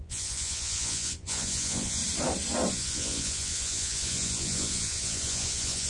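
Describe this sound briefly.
Spray gun spraying rubberised underbody anti-rust coating: long stretches of loud hiss, broken by about eight short pauses, with a steady low hum underneath.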